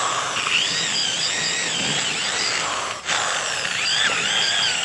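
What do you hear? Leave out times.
Electric hand drill boring a hole into a wooden slingshot-rifle stock, its motor whine wavering in pitch as it works through the wood. It runs in several stretches.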